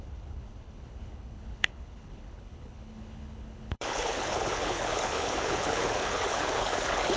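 Creek water flowing, a steady rushing that starts abruptly about halfway through. Before it there is only faint quiet with a single sharp click.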